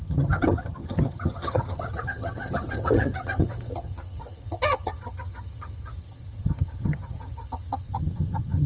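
Polish crested chicken crowing: one long crow starting about half a second in and lasting some three seconds, then a short sharp call and a few brief calls. The bird was kept as a hen, but its crowing suggests that it is a rooster.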